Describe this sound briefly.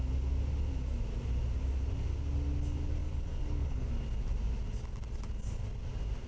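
Volvo D10A285 diesel engine of a Volvo B10TL double-decker bus, heard from inside the cabin, pulling under load with a rising whine that dips briefly, climbs again.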